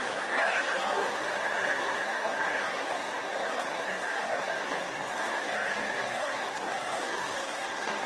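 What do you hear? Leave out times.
Pond fountain jets splashing into the water, a steady rush, with scattered distant voices of children and adults over it.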